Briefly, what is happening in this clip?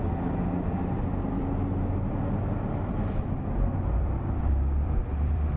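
Fire apparatus diesel engines running with a steady low rumble under broad noise as the rigs roll out of the station.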